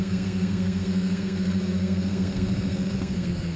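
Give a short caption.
Tricopter's electric motors and propellers droning steadily as heard from its onboard camera.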